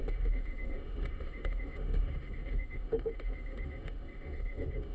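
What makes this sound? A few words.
water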